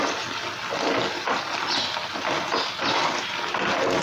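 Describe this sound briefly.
Almond halwa mixture of crushed roasted almonds in milk sizzling and bubbling in a nonstick kadai while a silicone spatula stirs and scrapes the pan in quick irregular strokes; the milk is cooking down and the mixture thickening.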